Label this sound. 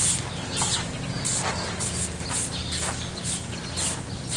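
brush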